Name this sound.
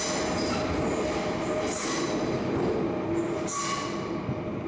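train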